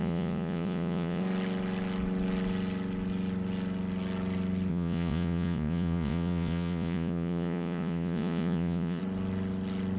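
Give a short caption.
Propeller engine of a homebuilt Bagalini Colombo light aircraft droning steadily in flight, slowly fading as it moves off.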